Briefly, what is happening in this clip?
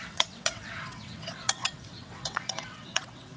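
Metal spoon stirring a thin sauce in a ceramic bowl, clinking against the bowl about a dozen times at irregular intervals.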